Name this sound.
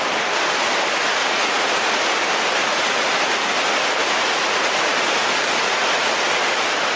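waterfall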